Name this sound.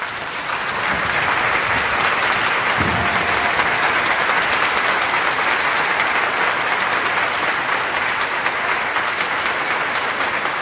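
applause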